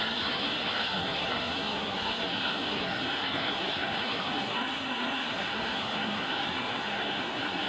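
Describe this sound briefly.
Boeing 737-800's CFM56-7B jet engines running at idle thrust as the airliner taxis, a steady rushing noise with a faint steady whine.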